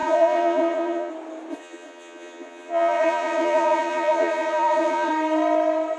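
DEMU train's horn sounding as the train pulls out: one long steady blast that fades out about a second in, then a second long blast starting sharply about two and a half seconds in and stopping near the end.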